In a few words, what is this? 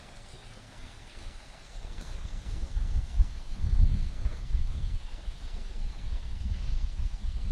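fountain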